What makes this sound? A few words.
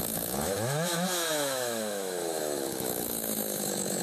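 chainsaw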